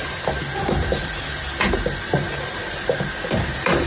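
Spoon clinking and knocking against the side of a stainless steel pot while stirring soup: about eight irregular clicks, the sharpest near the end.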